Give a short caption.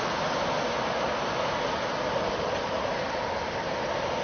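Steady street traffic noise from cars on a town road.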